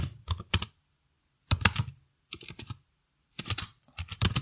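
Typing on a computer keyboard: short runs of keystroke clicks with pauses between them.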